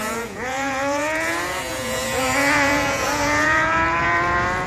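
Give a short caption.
Superbike engine held at steady high revs on the drag-strip start line.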